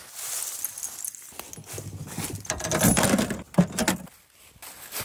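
Rustling and metal clinking as orange rope dog leads with their clips are gathered up and handled beside an aluminium diamond-plate dog box, in an irregular run of clatter that is loudest near the end before dropping away.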